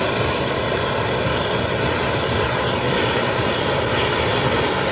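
Steady loud roar from a fuel-injection demonstration rig, its injectors spraying petrol into a row of inlet ports where it burns in large flames.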